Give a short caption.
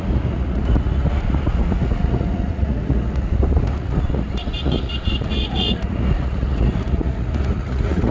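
Steady wind noise buffeting the microphone of a moving rider in road traffic.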